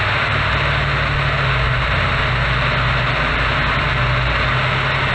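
Steady FM static hiss from a Wouxun KG-UV6D handheld radio's speaker, with a low hum underneath. The squelch is open on the satellite downlink and no station comes through in reply to the call.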